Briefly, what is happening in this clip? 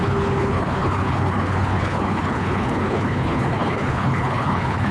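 Jet airliner engines on landing approach: a steady rushing noise with a faint high whine in the first part.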